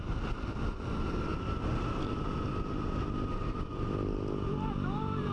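Small dual-sport motorcycle riding at speed, its engine running steadily under heavy wind rushing over the microphone. The engine note comes through more clearly from about four seconds in.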